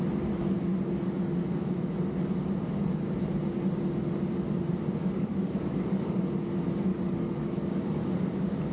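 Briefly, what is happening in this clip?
Steady cabin noise inside an Airbus A320-214 taxiing on the ramp, its CFM56-5B engines running at idle: a low, even hum with a steady droning tone over it.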